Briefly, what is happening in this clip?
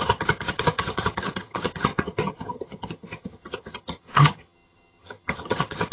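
Tarot cards being shuffled by hand: rapid runs of soft card flicks in three spells with short pauses between.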